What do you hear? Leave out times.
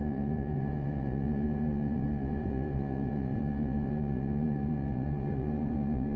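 Airbus A321 jet engines at climb power after takeoff, heard inside the cabin beside the wing: a steady, loud rushing noise with a low drone of several steady tones.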